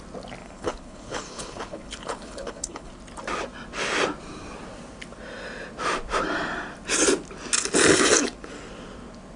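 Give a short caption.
Close-up eating of hot instant ramyeon noodles and egg: small clicks of spoon and chopsticks against a stainless pan and bowl, chewing, and a few loud noodle slurps.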